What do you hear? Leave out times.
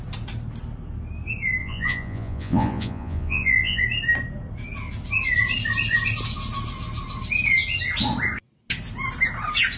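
White-rumped shama (murai batu) calling: a dense run of short varied chirps, whistles and quick trills, the excited calls of birds in mating condition.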